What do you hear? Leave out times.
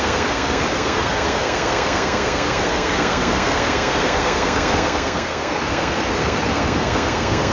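Steady rushing of wind and sea water around a ferry under way, an even hiss with no clear pitch.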